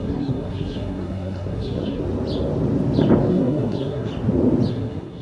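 A small bird chirping outdoors, short high chirps repeating about twice a second, over a low rumbling background noise that swells louder twice, about three and four and a half seconds in.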